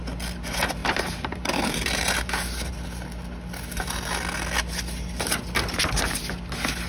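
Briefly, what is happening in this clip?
Scissors snipping through a sheet of paper in short, irregular cuts, with the paper rustling as it is turned and handled.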